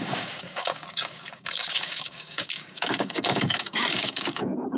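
Irregular rustling with many sharp clicks and taps, thickest in the middle: handling noise from a handheld camera being moved about inside a car's cabin.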